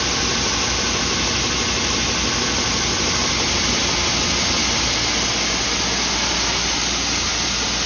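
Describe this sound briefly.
A woodworking power tool running steadily, a loud, even whir and hiss.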